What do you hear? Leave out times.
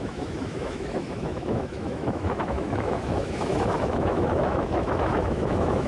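Surf washing onto the beach with wind rumbling on the microphone.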